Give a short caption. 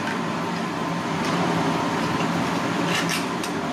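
A knife blade clicking and scraping against the ribbed shells of red clams as they are pried open and shucked, in irregular sharp clicks. Tap water runs steadily into a stainless steel sink underneath.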